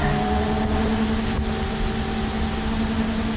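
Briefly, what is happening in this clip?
2016 Nova Bus LFSe battery-electric bus in motion, heard from inside the cabin: steady road rumble with a few steady whining tones.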